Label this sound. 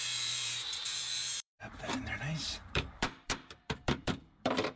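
angle grinder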